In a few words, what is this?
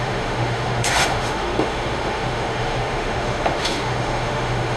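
frying pan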